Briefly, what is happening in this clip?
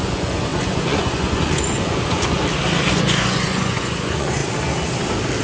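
Steady street traffic noise with a vehicle engine running close by, a continuous low rumble.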